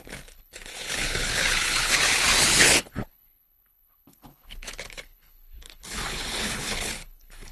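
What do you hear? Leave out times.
Velcro hook-and-loop strips being peeled apart by hand: a run of short, quick rips.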